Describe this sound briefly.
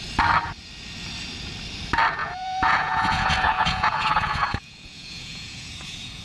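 Wind rushing over the microphone during a fast ride.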